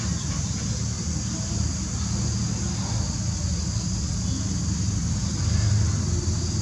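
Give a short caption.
Steady, high-pitched insect chorus droning without a break, over a low rumble, with occasional short bird calls scattered through it.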